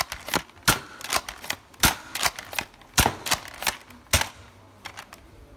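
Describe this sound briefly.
Nerf foam-dart blasters being primed and fired, first an Elite 2.0 Commander.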